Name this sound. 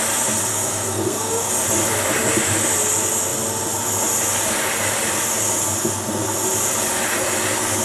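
surface cleaner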